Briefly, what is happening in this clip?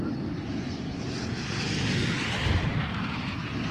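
Jet engines of English Electric Lightning fighters taking off and flying past.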